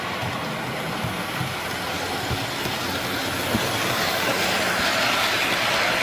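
HO-scale model train, a diesel locomotive pulling freight wagons, running on the track: a steady whirring rattle of motor and wheels that grows louder about four seconds in as the train passes close by.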